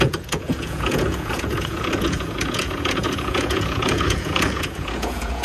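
Camper's tongue jack being worked to lower the coupler onto the hitch ball: a steady mechanical whir with many small clicks, rain falling throughout.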